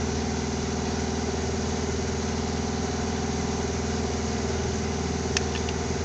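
An engine running steadily at idle, a constant hum that does not change. A single sharp click comes about five and a half seconds in.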